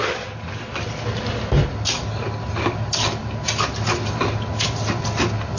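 A man drinking from a large cup and swallowing, followed by a scatter of sharp, wet mouth clicks and lip smacks, with one louder knock a little under two seconds in.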